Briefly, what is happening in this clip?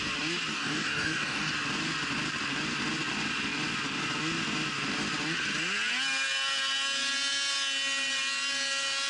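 Snowmobile engine heard from on board while riding.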